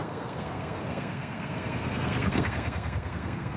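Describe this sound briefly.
Road traffic noise: vehicle engines running and passing in a steady wash of sound.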